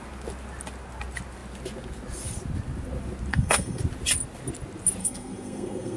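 A taut, gas-swollen plastic bag being picked up and set down on stone paving: rustling and a few sharp crinkling clicks about three to four seconds in, over a low rumble.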